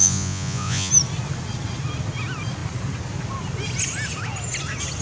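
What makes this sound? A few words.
animal calls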